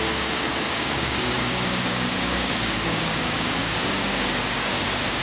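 A 40 m waterfall pouring down a rock face into its plunge pool: a steady, dense rush of falling water.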